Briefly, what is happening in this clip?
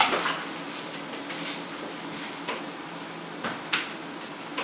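A few knocks and rustles of kitchen handling: a refrigerator door being shut and food packages set down on a countertop.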